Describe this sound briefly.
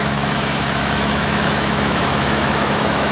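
A motor engine droning steadily at one even pitch, over a soft continuous wash of surf and wind.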